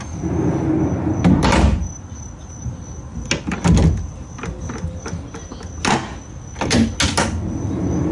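Heavy-duty drawer slides running as a plywood drawer is pushed shut, closing with a knock, then another knock and a few sharp clicks from the drawer's key lock being worked.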